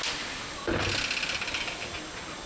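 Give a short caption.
Plastic whole-house filter sump being handled and fitted up to its housing cap: a few light knocks and clicks.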